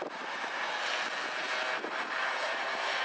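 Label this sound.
traffic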